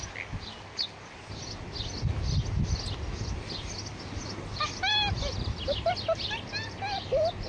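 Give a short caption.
Small birds chirping steadily in the background, with a few short high yelps and squeaks from border collie puppies at play.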